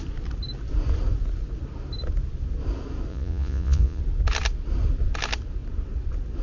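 Sony a7III camera shutter firing in four short bursts of rapid clicks: one at the start, then three close together in the second half. Two short high beeps come between the first bursts, the camera's focus-confirmation signal, over a low rumble of handling and wind.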